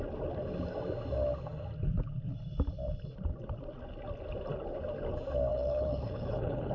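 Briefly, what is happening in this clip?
Underwater sound of a scuba diver breathing through a regulator.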